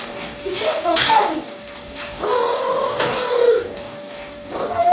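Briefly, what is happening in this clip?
Children's voices calling and squealing without clear words, over a faint steady tone.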